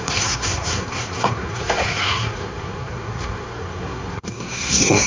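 Kitchen knife sawing through the crust of a seared ribeye steak on a wooden cutting board: several short rasping strokes with a sharp tap about one and a half seconds in, as the blade meets the board. A louder scrape comes near the end.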